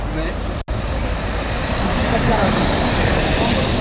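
Street ambience: passers-by talking and a motor vehicle approaching, its noise swelling from about two seconds in. The sound drops out for an instant just under a second in.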